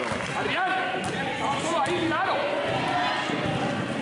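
Sounds of a basketball game in a sports hall: indistinct shouts and calls from players and spectators, with a basketball bouncing on the court floor.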